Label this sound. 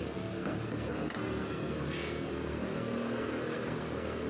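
vehicle engine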